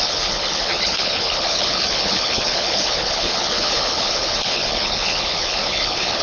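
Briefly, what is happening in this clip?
Hot oil sizzling steadily as drops of gram-flour (besan) batter, pressed through a perforated ladle, fry into boondi, with scattered light clicks.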